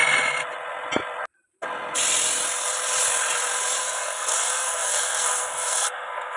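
Wooden workpiece spinning on a homemade wood lathe and being sanded by a gloved hand: a steady rasping hiss from about two seconds in until shortly before the end, over the lathe's steady motor hum. Before it come short scraping strokes, then the sound drops out briefly about one and a half seconds in.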